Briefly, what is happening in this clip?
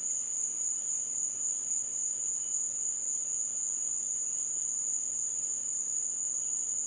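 A chorus of night insects trilling: a steady, high-pitched pulsing drone that never lets up, with no thunder.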